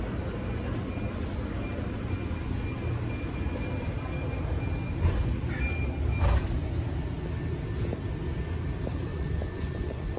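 Steady low rumble inside a light-rail car standing at a station platform, with a single short thump about six and a half seconds in.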